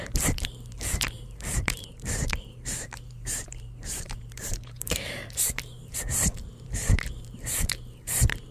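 Gum chewed right against a microphone: a string of sharp, wet mouth clicks and smacks, a few a second, with a couple of brief soft whispers between them.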